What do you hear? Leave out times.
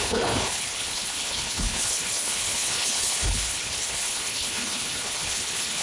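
Freshly added seasoned chicken pieces sizzling steadily in a hot pot.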